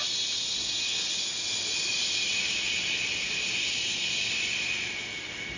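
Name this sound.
breath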